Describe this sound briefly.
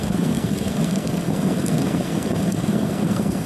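Wood fire burning under a cauldron in a brick stove.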